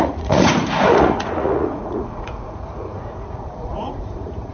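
A single shotgun shot fired at a clay target about half a second in, sharp and loud, trailing off over about a second.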